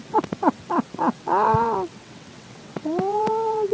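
An animal calling: a quick run of short calls, then two longer drawn-out calls, the last one rising and then held.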